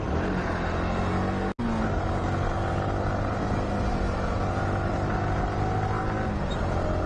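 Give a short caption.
Yamaha R15's single-cylinder engine running as the bike rides through town traffic, picking up speed through the gears.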